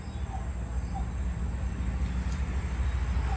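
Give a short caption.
Outdoor garden ambience: a steady low rumble that grows slowly louder, with faint short chirps now and then.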